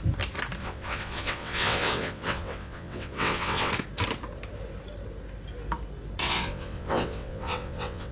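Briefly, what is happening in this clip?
Oat-flour bag rustling and crinkling while flour is poured into a small ceramic bowl, with many irregular light taps and clicks.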